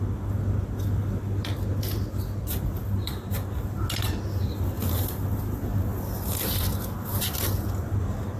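Hand pruning shears snipping plant stems several times in separate sharp clicks, with rustling of leaves and soil between cuts, over a low steady hum.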